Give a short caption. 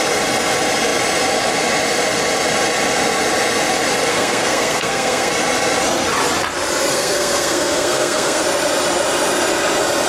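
Handheld gas blowtorch flame burning with a steady hiss, heating a copper water pipe so tin solder melts into a repair fitting.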